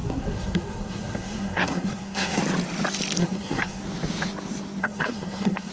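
Low steady hum of an electric trolling motor holding the boat on a slow drift, with scattered light splashes and small knocks against the hull.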